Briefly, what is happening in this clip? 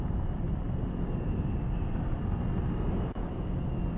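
Kawasaki Z400's 399 cc parallel-twin engine running through its stock muffler while under way, its pitch rising and falling with the throttle through the bends, over wind rush on the rider's microphone.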